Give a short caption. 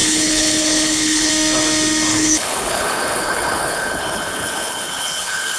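CNC router spindle milling an aluminium plate: a steady whine over harsh cutting noise.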